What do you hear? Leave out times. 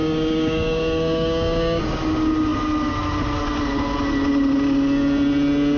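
85 cc two-stroke single-cylinder engine of a street-converted Simson cross moped under way.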